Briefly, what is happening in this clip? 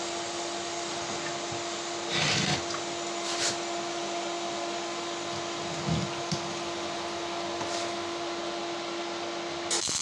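Welding machine humming steadily.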